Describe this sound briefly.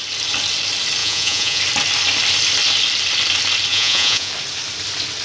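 Pieces of pressure-cooked mutton sizzling as they shallow-fry in hot oil in a non-stick frying pan.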